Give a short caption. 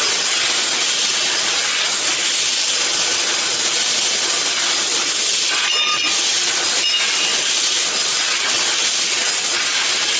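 Tube laser cutting machine cutting steel tube: a steady hiss from the cutting head's gas jet and the cut.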